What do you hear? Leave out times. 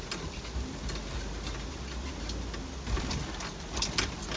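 Inside a car driving in the rain: a steady low engine and road rumble, with scattered raindrops tapping on the windshield and roof.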